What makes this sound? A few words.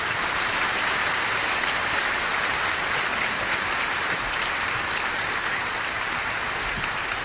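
applause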